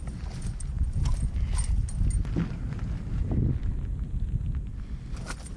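Irregular knocks and clatter in an aluminum boat as a netted pike is brought aboard, over a steady low rumble on the microphone.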